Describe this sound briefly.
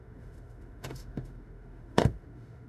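Irregular sharp taps and clicks of small objects being handled on a desktop, about eight in all.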